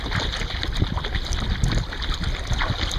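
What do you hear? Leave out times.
Water splashing and lapping around a kayak as a wooden Greenland paddle dips in and out on each stroke, over a steady low rumble of wind on the microphone.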